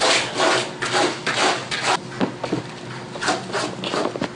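A cat's fur rubbing and brushing against the microphone as the cat is handled, heard as a string of short scratchy rustles with a sharp click about two and a half seconds in.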